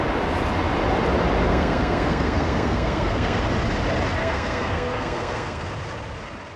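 Airbus A380 airliner's four jet engines running as it rolls out along the runway just after touchdown, a steady rushing noise heard from outside the airfield. The noise fades away over the last two seconds or so.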